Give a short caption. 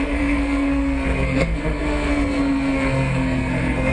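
Porsche GT3 Cup race car's flat-six engine heard from inside the cockpit. It runs at fairly steady revs, with slow rises and falls in pitch and a few abrupt steps up and down.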